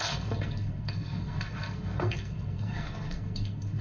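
Hands sloshing and squelching raw chicken pieces in water in a metal bowl while rinsing them, with louder splashes about a quarter second in and again about two seconds in, over a steady low hum.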